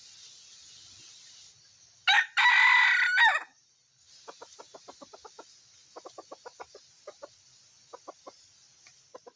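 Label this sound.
rooster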